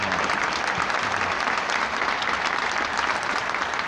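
Audience applauding: a large crowd clapping steadily and densely.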